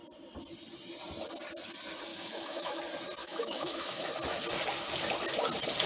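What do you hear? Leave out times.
Coated pickerel fillets deep-frying in a pot of hot oil.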